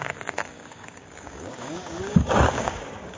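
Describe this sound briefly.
A felled pine cracking and snapping as it tips over.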